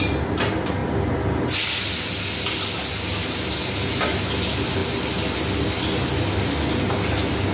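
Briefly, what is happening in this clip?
Turmeric-coated bhangon fish pieces frying in hot oil in a steel kadai. A few clinks of a metal spatula on steel come first.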